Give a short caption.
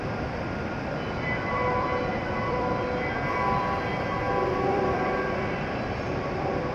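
A W7-series Shinkansen train standing at the platform, its onboard equipment running with a steady hum under the noise of the enclosed station.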